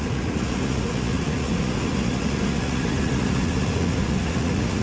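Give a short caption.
Running noise of a moving Ashok Leyland BS VI sleeper coach: a steady hum of road and engine with faint engine tones.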